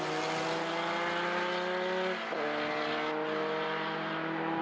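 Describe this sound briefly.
Historic single-seater racing car engines at full throttle.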